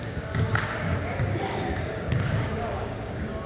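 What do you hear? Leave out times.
Basketball bouncing on a hardwood gym floor, repeated thumps as the ball is dribbled and passed, with players' voices in the background.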